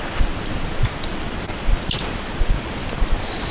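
Computer keyboard keys clicking as text is typed: light, irregular taps over a faint low steady background.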